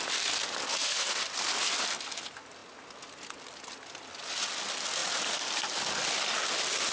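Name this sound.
plastic film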